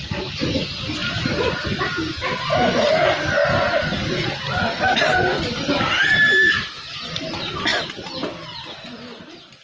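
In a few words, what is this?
rooster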